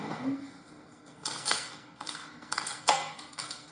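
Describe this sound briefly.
Kitchen utensils and dishes being handled: a quiet start.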